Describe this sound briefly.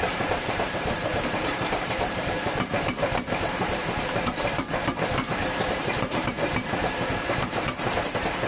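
Mechanical power hammer running and striking a hot steel bar held on its anvil in rapid, continuous blows.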